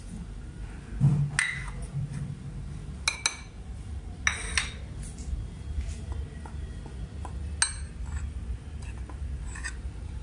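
A metal spoon clinking and scraping against bowls as spices are tipped into a bowl of flour and stirred in, with a few sharp clinks spread through, over a steady low hum.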